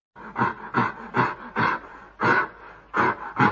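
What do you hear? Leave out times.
Gorilla vocalising.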